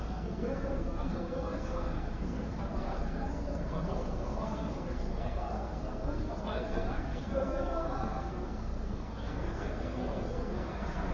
Steele, Essen, Deutschland - grendplatz nachts
essen-steele: grendplatz nachts
Essen, Germany, 26 October 2014, 02:20